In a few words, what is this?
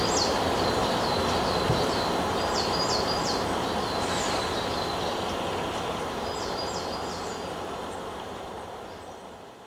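songbird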